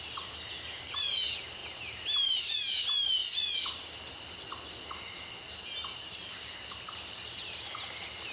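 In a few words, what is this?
crickets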